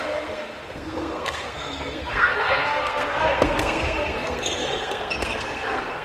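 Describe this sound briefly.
Echoing badminton practice: sharp cracks of rackets hitting shuttlecocks, short high squeaks of court shoes on the wooden floor, and the murmur of players' voices.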